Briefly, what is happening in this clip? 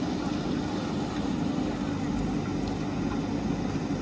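Diesel engine of a JCB backhoe loader running steadily under working load as the backhoe digs, with an even, droning hum.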